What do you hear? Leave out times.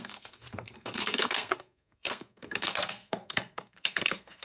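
Small scissors cutting through a thin plastic water bottle.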